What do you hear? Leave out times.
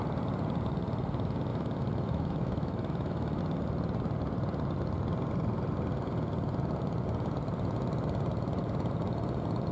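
Diesel engines of wooden fishing boats running steadily under way, a continuous low drone with no change in pitch.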